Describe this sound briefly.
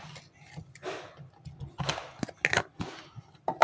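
Pink slime squelching as fingers poke and press into it, in irregular squishes with sharp little pops and clicks.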